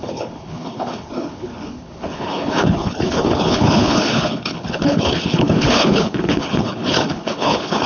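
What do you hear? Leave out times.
Cardboard shipping box and its packing being handled.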